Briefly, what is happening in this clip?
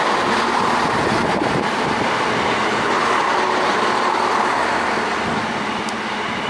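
Diesel multiple unit, a Class 153 coupled to a Class 170, pulling out of the platform.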